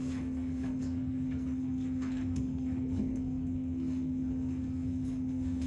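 Meeting-room background: a steady low hum over a low rumble, with scattered faint clicks and taps.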